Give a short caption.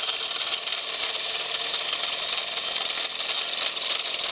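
Wilesco D36 model steam roller's live-steam engine running steadily, a continuous hiss, as it turns the M99 organ between tunes with no notes playing.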